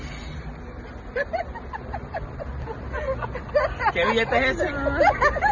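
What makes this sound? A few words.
laughter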